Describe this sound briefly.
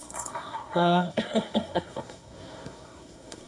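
A woman's voice.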